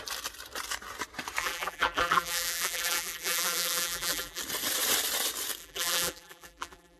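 Small cardboard bearing box being opened, then the plastic bag inside it crinkled and torn open to free a needle bearing: irregular rustling and crinkling, loudest in the middle, stopping near the end.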